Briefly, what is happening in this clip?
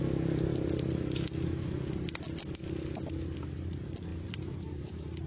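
Pot of boiling water rumbling steadily under a hand-turned screw press that is extruding khanom jeen rice-noodle dough, with scattered light crackles and clicks.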